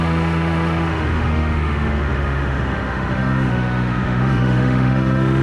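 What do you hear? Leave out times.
Triumph Street Triple 765 RS's inline three-cylinder engine, heard from the rider's seat.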